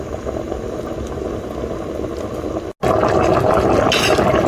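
Thick tomato-and-eggplant stew with meat simmering in a pot, a soft steady bubbling. After a brief break about three seconds in, louder, busier bubbling of the reduced sauce.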